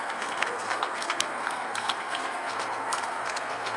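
Beagle eating dry kibble fast from a stainless steel bowl: rapid, irregular clicking and crunching of kibble and teeth against the metal bowl.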